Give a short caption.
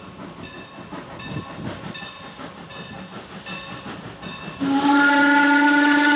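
Steam whistle of Norfolk and Western 4-8-0 No. 475 blowing a grade-crossing signal.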